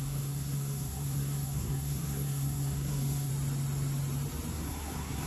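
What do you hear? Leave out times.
Engine and drivetrain of a single-deck diesel bus (an Alexander Dennis Enviro200) running under way, heard from inside the saloon.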